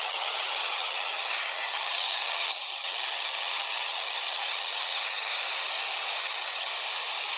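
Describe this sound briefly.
FM receiver static from a Kenwood TH-D72A handheld radio with its squelch open on the SO-50 satellite downlink: a steady hiss.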